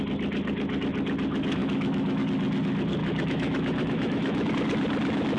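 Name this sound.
car engine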